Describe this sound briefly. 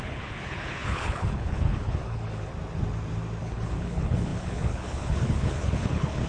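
Car driving on a city street: a steady low rumble of engine and tyre noise, with wind buffeting the microphone.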